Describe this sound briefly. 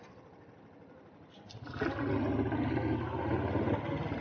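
Royal Enfield Bullet's single-cylinder engine running as the motorcycle rides along.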